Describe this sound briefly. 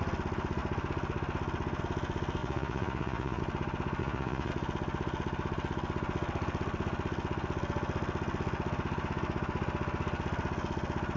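Motor Sich engine running steadily under way, with a fast even firing beat.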